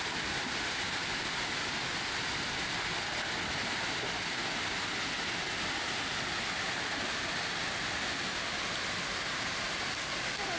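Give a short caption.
Waterfall pouring into a rock pool, a steady rushing hiss, with two spells of splashing from someone swimming.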